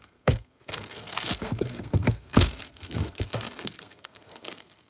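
Paper and cardboard packaging being handled and crinkled in the hands. The dense, irregular crackling and rustling is busiest in the first few seconds and thins out near the end.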